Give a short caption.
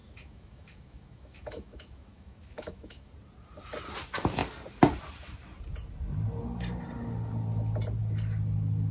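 Scattered light clicks and knocks as a motorcycle's front brake lever is pumped to build pressure in the caliper.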